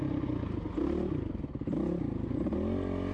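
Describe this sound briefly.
Dirt bike engine revving up and down over and over.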